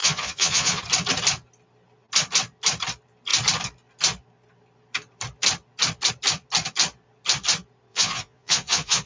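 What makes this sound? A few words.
typewriter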